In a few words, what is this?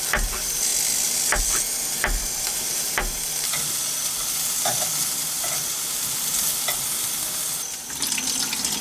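frying food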